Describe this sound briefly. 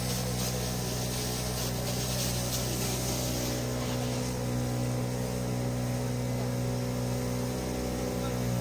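Fire pump engine running steadily at constant speed, driving water through the hose, with the hiss of the water jet from the nozzle.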